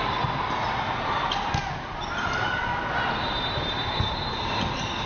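Volleyball rally in a large, echoing sports hall: a few sharp ball contacts and high squeaks over the constant chatter and noise of many courts.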